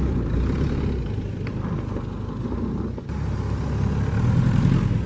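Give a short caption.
Jeep Liberty CRD's 2.8-litre four-cylinder turbodiesel revving hard in four-low as the vehicle works through packed snow. The engine note rises and falls several times.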